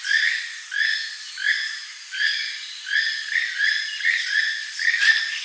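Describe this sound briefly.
Keel-billed toucan singing.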